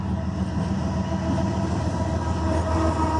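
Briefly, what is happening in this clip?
CN freight train at a level crossing: a steady low diesel-locomotive hum grows louder.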